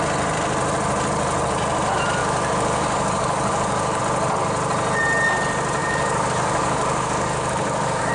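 An engine idling steadily, an even low drone with no change in speed.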